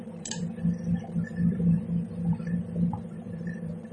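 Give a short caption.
Low, steady, faintly pulsing background hum, with two short sharp clicks of a computer mouse.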